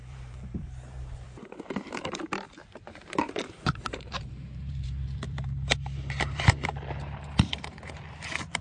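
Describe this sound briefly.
Close handling noise of hunting gear.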